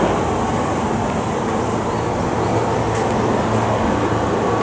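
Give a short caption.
Steady rumble of an electric commuter train at a station, with a few faint sharp clicks.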